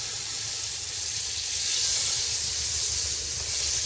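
Butter sizzling as it melts in a hot non-stick frying pan: a steady high hiss that starts as the butter touches the pan.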